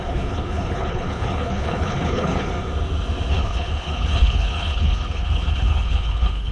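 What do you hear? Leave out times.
Motorcycle engine running at road speed, buried under heavy wind rumble on the microphone. The engine note shifts in pitch a few times with the throttle.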